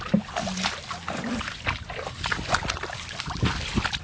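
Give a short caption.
Hands splashing and sloshing in shallow muddy water while groping for fish, in quick irregular splashes.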